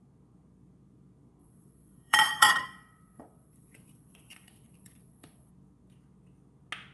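Two sharp clinks of small toy cookware knocking together, ringing briefly, followed by a few faint light taps and two quicker knocks near the end.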